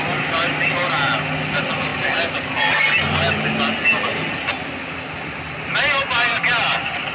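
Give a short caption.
Heavy diesel engines of a large mining haul truck and a Tata Hitachi 1900 hydraulic excavator running steadily as the truck moves into loading position.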